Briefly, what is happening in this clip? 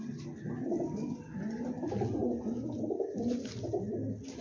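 Domestic pigeons cooing: repeated low, wavering coos through most of the stretch.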